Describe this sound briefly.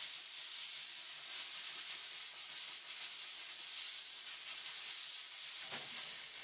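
Tap water running hard into a utility sink as a freshly rhodium-plated bracelet is rinsed.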